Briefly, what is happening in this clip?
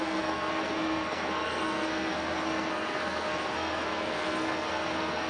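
Jet airliner engines running steadily: a continuous rush with a few held humming tones, little change in level throughout.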